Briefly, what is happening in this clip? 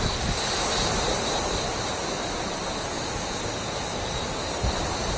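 Steady rushing of a fast-flowing stream, an even noise with no breaks.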